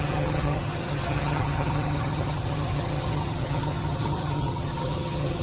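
JCB 3DX backhoe loader's diesel engine running steadily with a low hum while the backhoe arm works, a little fuller from about a second in.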